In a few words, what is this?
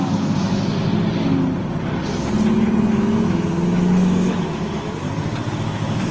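engine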